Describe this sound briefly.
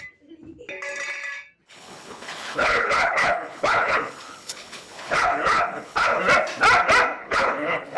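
German shepherd barking repeatedly at a cat in a steady string of short barks.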